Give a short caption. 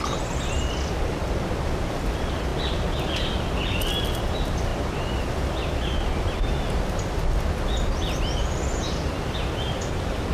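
Small birds chirping repeatedly in mangrove over a steady low outdoor rumble.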